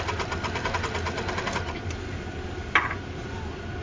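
Sewing machine stitching at a fast, even rate while couching yarn onto fabric. It runs a little quieter in the second half, with one sharp click about three seconds in.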